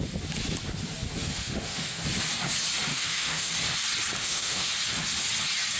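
Steam locomotive moving slowly past with a loud, steady hiss of escaping steam, which swells about two seconds in, over a low rumble of the train.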